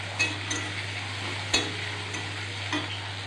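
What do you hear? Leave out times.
Sliced onions sizzling in hot oil in a metal kadai as they are stirred with a metal spatula, with a few sharp clicks of the spatula against the pan.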